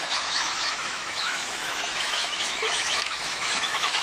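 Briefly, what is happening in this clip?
Radio-controlled 4WD off-road buggies racing on a dirt track: a steady, high-pitched whir from several small motors, rising and falling in pitch as the cars speed up and slow down.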